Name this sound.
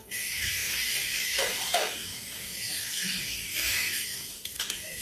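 sewing machine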